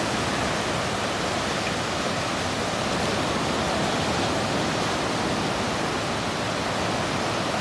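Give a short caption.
Small ocean waves breaking and washing up a sandy beach.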